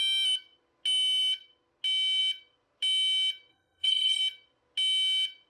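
Gent fire alarm sounder sounding a loud pulsed tone, about one beep a second, each beep lasting about half a second, set off from the control panel's device test.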